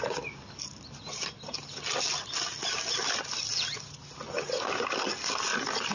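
Rustling of cardboard and paper, with light knocks and clicks, as hands sort through a cardboard box of old boxed spare parts.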